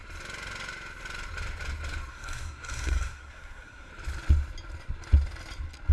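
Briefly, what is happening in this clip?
Doodle Bug mini bike's small four-stroke engine running under throttle.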